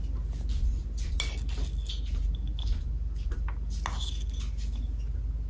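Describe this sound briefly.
A wooden spoon scooping chopped onion into a ceramic bowl, giving a few scattered sharp taps and clinks against the bowl's rim. A low steady hum runs underneath.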